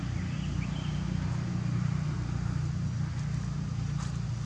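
A steady low hum runs under outdoor ambience. About four seconds in come a few short crackles of dry leaves as a young macaque walks over the leaf litter.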